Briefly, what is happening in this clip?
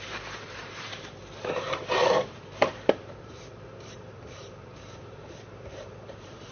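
Shellac pad (cloth wrapped around foam) being rubbed over wood veneer in French polishing, a series of soft rubbing strokes.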